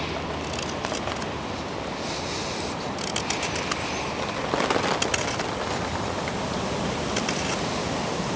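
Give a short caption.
Hook knife scooping shavings out of the bowl of a green-wood spoon.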